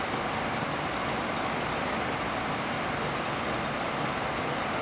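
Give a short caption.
Fire engine running loud and steady, a constant engine noise with no siren.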